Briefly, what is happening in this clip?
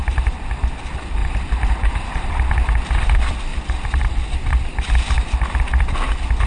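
Wind rumbling over the camera microphone while a mountain bike rides fast down a rough dirt trail, with a steady run of rattles and knocks from the bike over bumps.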